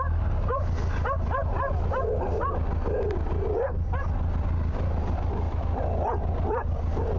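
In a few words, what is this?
dog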